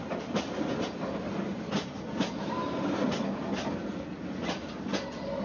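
Passenger train running along the track, heard from inside the carriage: a steady rumble and rattle of wheels on rails, with irregular sharp knocks and clanks every half-second or so.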